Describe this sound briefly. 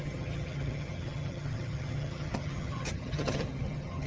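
Engine and road noise heard from inside the cab of a moving vehicle: a steady low drone, with scattered rattles and knocks throughout.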